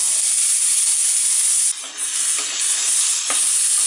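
Boiled black chickpeas sizzling in hot mustard oil and cumin seeds in a non-stick kadhai as they are poured in. The sizzle drops suddenly about two seconds in, then rises and falls in waves as a wooden spatula stirs the chickpeas.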